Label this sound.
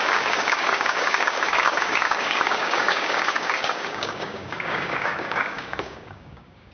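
applause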